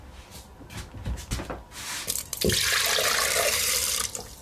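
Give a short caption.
Water poured from a stainless steel pan into a multicooker's inner pot over washed rice.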